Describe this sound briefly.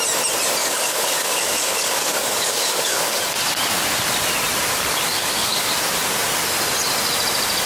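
Steady rush of a nearby mountain stream.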